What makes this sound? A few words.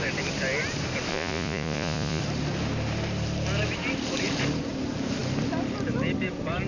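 engine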